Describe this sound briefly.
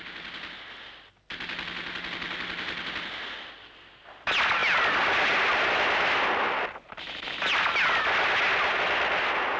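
Film-soundtrack machine-gun and rifle fire.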